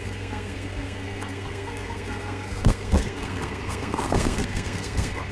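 Kitchen knife on a wooden cutting board: two sharp knocks a little after halfway, then the crisp crunch of the blade cutting through fresh spinach stems, over a steady low hum.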